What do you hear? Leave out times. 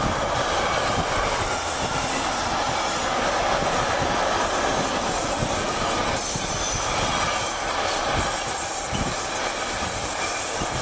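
Container freight train hauled by a ČD Cargo class 363 electric locomotive rolling past at close range. The steady rumble of the wagons comes in suddenly as the locomotive arrives and carries on unbroken, with a high, thin wheel squeal over it.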